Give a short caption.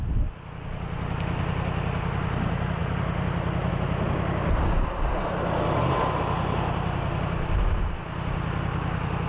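Wind rushing over the microphone and road noise from a motorcycle riding through town, with its engine running underneath.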